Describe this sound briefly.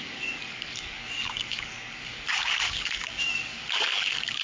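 Bare feet kicking and splashing in churning water, fading in from silence.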